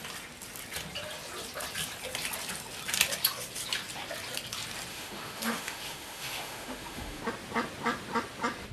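Birds calling: a quick run of short, repeated calls, about five a second, from about seven seconds in, after scattered clicks and knocks.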